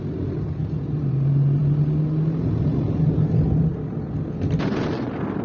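Car driving along a road, heard from inside the cabin: a steady low engine hum and road noise, with a brief rush of noise about five seconds in.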